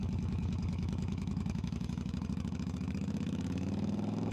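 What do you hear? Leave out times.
Yamaha V Star 1300 V-twin with loud drag-pipe exhaust, running at low speed with a steady pulsing beat.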